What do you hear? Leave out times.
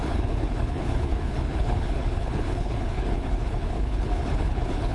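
Loud, steady cockpit noise of a Cessna 172 Skyhawk gliding on approach with its engine at idle: the idling engine and windmilling propeller drone under a rush of airflow, with no change in power.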